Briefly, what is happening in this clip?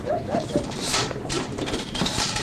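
Table-tennis rally.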